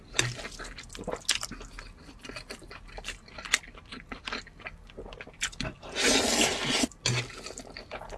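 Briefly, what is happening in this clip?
Close-miked eating sounds: wet chewing and lip-smacking on braised pork belly and noodles, with a few louder slurps.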